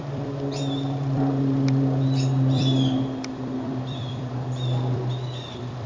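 Small birds chirping in short, repeated high calls, over a steady low hum.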